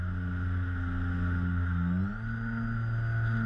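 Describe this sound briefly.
Twin electric motors and propellers of a TwinStar RC plane, heard from its onboard camera: a steady whine made of several pitches.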